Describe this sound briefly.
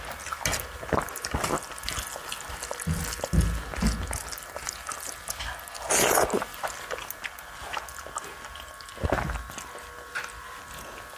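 Close-miked eating by hand: fingers mixing rice with dal and curry, and wet chewing and mouth clicks.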